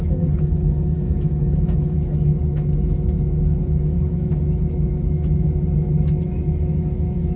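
Airbus A320 jet engines at idle heard inside the cabin while taxiing: a steady low rumble with a constant hum, and a few faint clicks and rattles.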